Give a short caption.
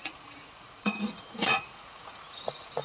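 Cast-iron Petromax Dutch oven lid, loaded with hot coals, being set onto the pot with a metal lid lifter. There is a light clink.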